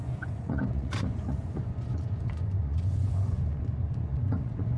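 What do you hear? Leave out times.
Inside a moving car: a steady low road and engine rumble.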